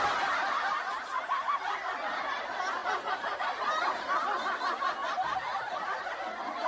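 A group of people laughing, a dense, continuous mix of voices that starts abruptly and carries on steadily.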